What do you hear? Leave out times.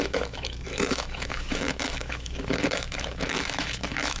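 Close-up chewing of a candied strawberry, its hard sugar shell crunching and crackling in irregular clicks.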